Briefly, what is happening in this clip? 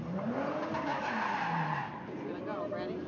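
2016 Cadillac ATS-V's twin-turbo 3.6-litre V6 making a full-throttle drag-strip pass. Early on the engine revs up and back down.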